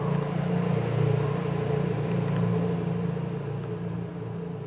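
A low rumble swells over about the first second and slowly fades, with crickets chirping.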